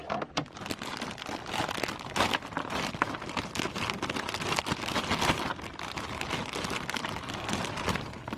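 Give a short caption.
Plastic wrapper of a large biscuit packet crinkling and crackling as it is handled and pulled open.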